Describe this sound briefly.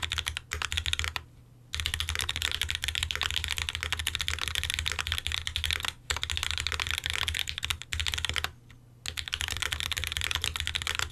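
Typing on a Space65 mechanical keyboard with lubed Tealios V2 67g linear switches, a carbon fibre plate and GMK ABS keycaps, set on a desk mat.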